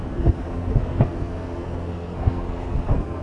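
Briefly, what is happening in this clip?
Boat motor running steadily at one pitch.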